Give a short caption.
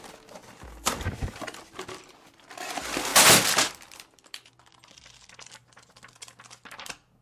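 LEGO set box being opened: sharp clicks and cardboard sounds.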